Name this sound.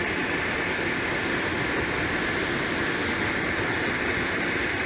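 jet engine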